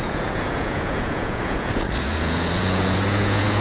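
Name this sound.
model aircraft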